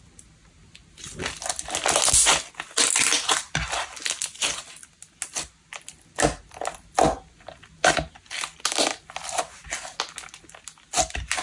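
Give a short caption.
Slime being stretched, folded and pressed by hand, giving sticky crackles and pops.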